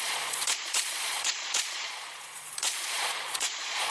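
Beretta CX4 Storm semi-automatic 9mm carbine firing about seven shots at an uneven pace, some in quick pairs and others a second or so apart.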